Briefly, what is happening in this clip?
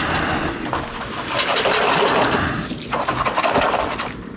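A kitchen container or utensil being washed by hand in soapy water.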